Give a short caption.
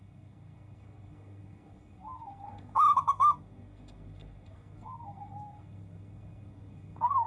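Zebra dove (perkutut) singing.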